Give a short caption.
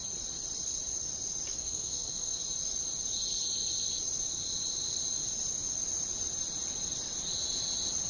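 Insect chorus: a steady, high-pitched chirring.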